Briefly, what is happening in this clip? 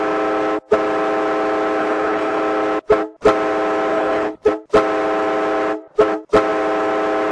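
Ice hockey goal horn sounding a chord of several steady tones in about a dozen blasts of uneven length.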